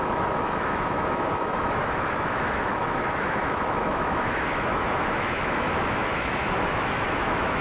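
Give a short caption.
Ritewing Mini Drak flying wing in flight, heard from its onboard camera: the electric motor and propeller give a steady whine of a few held tones, under heavy wind rush that covers most of the sound.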